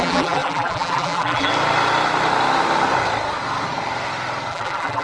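Motorcycle engine running under way, a TVS Apache RTR 180's single-cylinder engine, with wind and road noise; the engine note swells slightly and then eases off in the second half.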